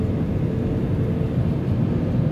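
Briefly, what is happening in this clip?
Airliner cabin noise during descent: the steady drone of the jet engines and rushing air.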